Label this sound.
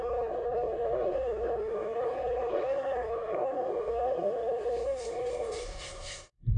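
steam whistle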